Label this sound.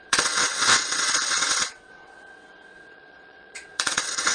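air tool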